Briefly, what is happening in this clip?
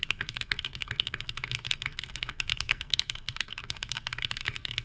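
Continuous fast typing on a Sessantacinque mechanical keyboard: top-mounted, with a polycarbonate plate, no dampening, broken-in NovelKeys Cream switches lubed with 205g0, and GMK Kaiju keycaps. A dense run of key clacks with a few brief pauses.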